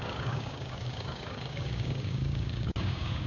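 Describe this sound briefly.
Quad bike (ATV) engines revving up and down as the quads churn through deep mud, with people's voices over them.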